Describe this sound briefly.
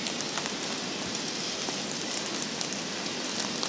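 Steady hiss of heavy snowfall, with faint scattered ticks of flakes landing.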